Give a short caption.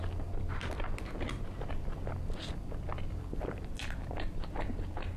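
Close-miked eating sounds: a person chewing soft cream cake with wet mouth smacks and many short irregular clicks, over a low steady hum.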